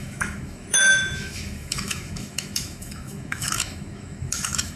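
A steel spoon clinks once against a bowl about a second in, with a short metallic ring, then faint scattered taps and scrapes as it scoops salt from a small glass bowl.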